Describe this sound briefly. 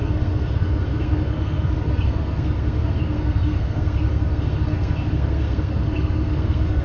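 New Flyer XDE40 diesel-electric hybrid bus running steadily, heard from inside the cabin: an even low rumble with a steady hum.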